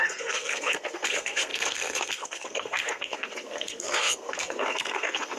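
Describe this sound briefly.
Close-miked, wet eating sounds of a person eating curry and rice by hand: steady chewing and lip smacking full of quick clicks, with fingers squishing rice and gravy together.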